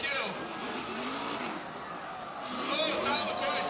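Drift cars' engines revving up and down as they run a tandem at a race track, with a dense wash of tyre and crowd noise.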